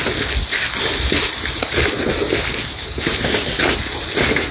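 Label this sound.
footsteps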